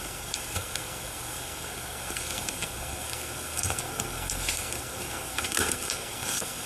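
Small, sparse clicks and taps of hands handling the metal and plastic internal parts of a laptop, with two sharper clicks about three and a half and five and a half seconds in.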